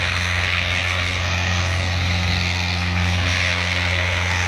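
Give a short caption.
Fiat 640 tractor's four-cylinder diesel engine running steadily under heavy load as it drags a disc harrow through the soil, a constant low drone that holds the same pitch throughout.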